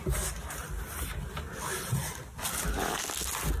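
Thin Bible-paper pages rustling and being turned by hand, a soft rustle about half a second in and a louder run of flipped pages in the last second or so.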